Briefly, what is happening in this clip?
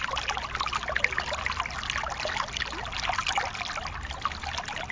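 Small stream spilling over rocks in a short cascade into a pool: steady trickling and splashing water.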